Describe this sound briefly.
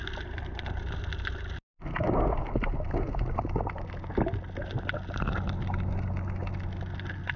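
Underwater sound picked up by the camera: a steady low hum of boat engines carrying through the water.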